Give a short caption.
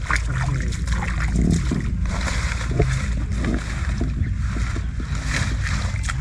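Shallow water sloshing and splashing irregularly as someone wades and works through it by hand, over a steady low rumble.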